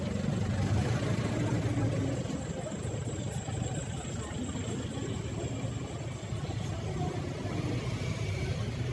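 Street traffic: vehicle engines running and idling, a steady low rumble under a constant wash of road noise.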